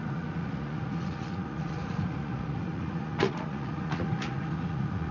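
Steady hum of an aircraft cabin's air conditioning, with several even tones over it. A few short clicks sound a little past the middle.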